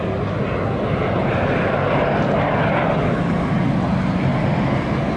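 Pilatus PC-9 turboprop trainer in flight, its Pratt & Whitney Canada PT6A engine and propeller making a steady low hum under a broader rushing note. The sound swells a little about one and a half to two and a half seconds in, then eases as the aircraft flies on.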